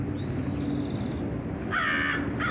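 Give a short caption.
Crow cawing in bouts of several quick caws.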